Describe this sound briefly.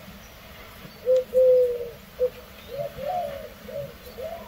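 Doves cooing.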